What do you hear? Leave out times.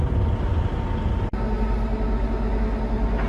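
Mobile crane's diesel engine running steadily, a low hum with a faint steady whine.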